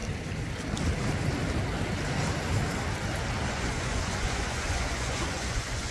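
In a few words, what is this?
ocean waves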